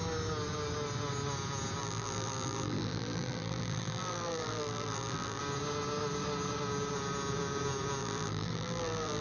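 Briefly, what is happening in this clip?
Electric angle grinder grinding down a weld on stainless steel pipe. Its motor whine drops in pitch several times as the disc is pressed onto the metal and rises again as the pressure eases, over a steady hiss of abrasive on steel. This is the weld bead at a pipe elbow being ground smooth.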